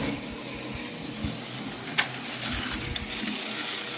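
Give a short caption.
Johnny Lightning Thunder Jet H.O. scale slot car running laps on a plastic track: a steady electric-motor whir and buzz.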